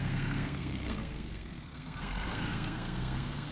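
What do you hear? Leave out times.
John Deere 5055E tractor's diesel engine running under load as it pushes snow with a front blade, revving up and down several times.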